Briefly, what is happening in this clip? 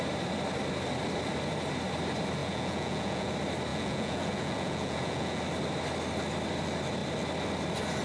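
Steady cabin drone of an Embraer 190 airliner in cruise, heard from inside the cabin: the constant low hum of its GE CF34-10E turbofan engines under the rush of air along the fuselage.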